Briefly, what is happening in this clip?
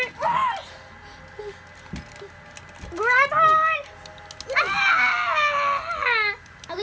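A child's voice making wordless whimpering, crying sounds in pretend play, voicing toy figures in distress. It comes as a series of short sliding calls.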